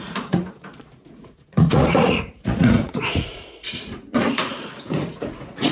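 Irregular knocks and clunks from work on a toilet cistern as its last fixing screw is undone and the parts are freed, with two loud thuds about one and a half and two and a half seconds in.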